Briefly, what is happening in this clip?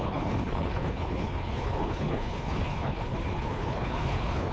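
Wind buffeting the microphone while riding a 2005 Honda Future Neo underbone motorcycle at steady road speed.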